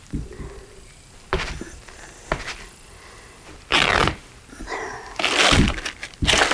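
Cloth shipping cover being pulled and handled over a plastic kayak hull, with scattered light knocks and thunks. Louder bursts of rustling come about four seconds in and again near the end.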